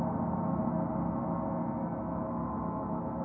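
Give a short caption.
Several gongs ringing together in a dense, sustained wash of overlapping tones.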